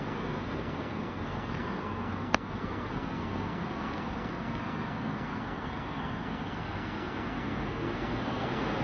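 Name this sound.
traffic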